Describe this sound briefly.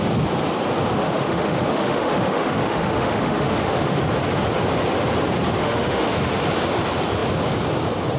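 Ocean surf breaking continuously on the beach, a steady loud rush of waves, with wind buffeting the microphone.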